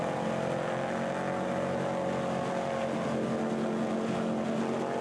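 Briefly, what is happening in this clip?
Big mud bog truck engine held at high revs, running hard and steady, its pitch wavering a little as it pulls through deep mud.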